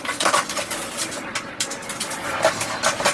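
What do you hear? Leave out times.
Scattered clicks, taps and light clatter as a glazed window sash is handled and its frame taken apart by hand, with metal frame parts and glass knocking on a cardboard-covered table.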